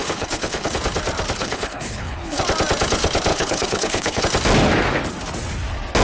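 Machine-gun fire in two long, rapid bursts, then two louder single bangs about a second and a half apart near the end.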